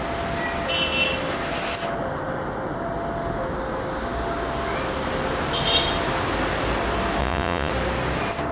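A level-crossing warning alarm rings an even two-tone chime, higher and lower notes alternating about every half second. Under it runs the steady rumble of an approaching diesel-hauled passenger train, with two brief high chirps over it.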